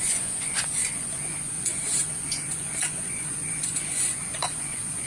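Light metal clicks and taps as the steel prongs of a multi-pronged fishing spear head are handled against each other: about half a dozen separate ticks, the sharpest a little past halfway and near the end. A faint steady hum runs underneath.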